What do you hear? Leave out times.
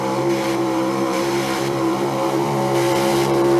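Pickup truck engine under full load pulling a weight-transfer sled.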